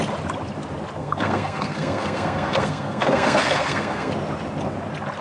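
Wind on the microphone and water around a kayak, with a sharp knock about two and a half seconds in and a short rush of water noise just after.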